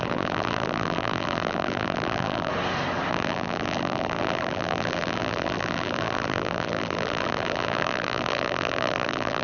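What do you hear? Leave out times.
Airbus Helicopters H225's twin turboshaft engines and main rotor running steadily on the ground as the helicopter taxis. Loud and unbroken, with several steady tones held under the rotor and engine noise.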